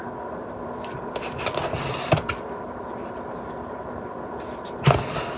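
Soft scrapes and taps of thick white craft paste being scooped out of a plastic tub, in two short clusters, one about a second or two in and another near the end, over a faint steady hum.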